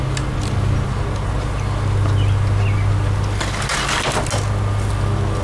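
Low, steady hum of a honeybee colony in an open hive. A few sharp wooden knocks and scrapes come about four seconds in as the wooden sugar-feeder rim is lifted off the hive box.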